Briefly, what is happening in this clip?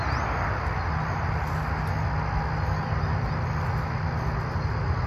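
Steady outdoor background at a pond: an even hiss over a low rumble.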